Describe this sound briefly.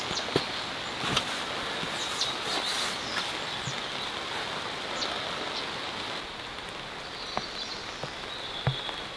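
Steady rain falling, with scattered sharp drips and light knocks now and then.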